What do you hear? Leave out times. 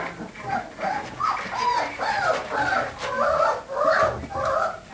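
Weimaraner puppies whining and squeaking over and over, short high cries that bend up and down in pitch.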